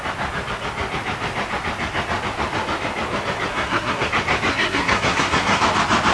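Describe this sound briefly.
Steam locomotive working along the line.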